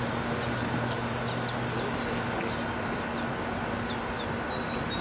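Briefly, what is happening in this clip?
Outdoor backyard ambience: a steady machine hum with a noisy hiss under it, and faint short high bird chirps scattered through.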